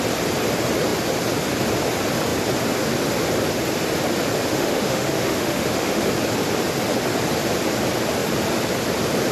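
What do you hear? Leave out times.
Steady rush of a rocky mountain stream, water running over boulders and small cascades.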